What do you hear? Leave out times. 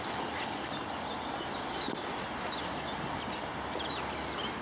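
Small birds chirping and singing over steady outdoor background noise.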